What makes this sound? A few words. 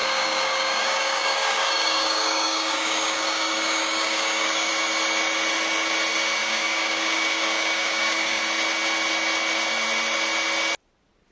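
router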